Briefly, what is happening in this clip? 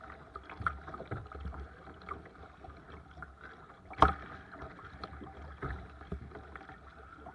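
Water splashing and lapping around a Seabird Discovery sea kayak being paddled, with irregular splashes and knocks from the paddle and hull.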